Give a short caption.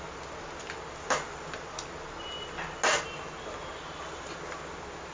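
A spatula and a stainless steel pan knocking together while thick halva is stirred.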